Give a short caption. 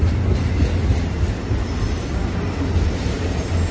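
Double-stack intermodal freight train rolling past: a loud, steady rumble of steel wheels on the rails.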